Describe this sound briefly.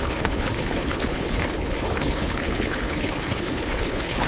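Liquid boiling in a steel pot over a wood fire: a steady bubbling hiss with scattered small pops.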